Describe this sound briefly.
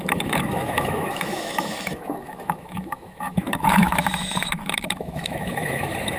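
Scuba diver breathing through a regulator underwater.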